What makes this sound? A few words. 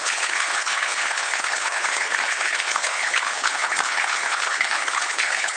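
applause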